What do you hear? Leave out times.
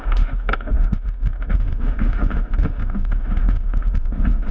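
Trek Remedy 9 full-suspension mountain bike descending a rough dirt singletrack: tyres on dirt and a constant clatter of knocks and rattles from the bike over roots and stones, under a steady low rumble of wind on the microphone.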